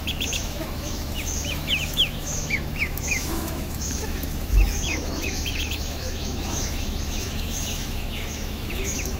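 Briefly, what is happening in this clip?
Ducklings peeping.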